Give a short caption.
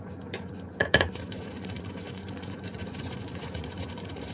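Tteokbokki broth with ramen noodles simmering in a ceramic dish on an electric cooktop, with scattered sharp knocks and clicks of utensils and wooden chopsticks stirring.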